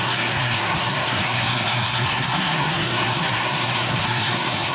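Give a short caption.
Steady low roar of a gas stove's lit burners, even throughout with no breaks.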